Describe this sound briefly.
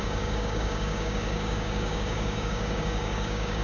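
Heavy construction machine's engine idling steadily, a constant low hum with no revving.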